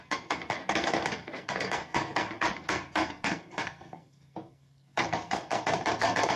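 Plastic sieve being knocked by hand to sift a dry mix through, a fast run of light taps at about five a second. The taps stop for about a second past the middle, then start again.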